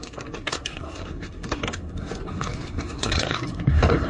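Small cardboard mascara box being opened by hand and the mascara tube slid out: scattered light clicks and scrapes of card, busiest about three seconds in.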